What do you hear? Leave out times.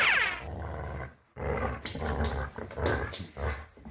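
Dog growling in play while tugging on a sock.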